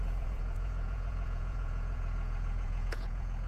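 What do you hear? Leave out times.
1998 Dodge Ram pickup's engine idling steadily.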